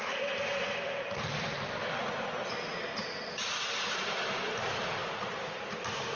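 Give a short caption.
Indoor futsal play on a hard sports-hall court.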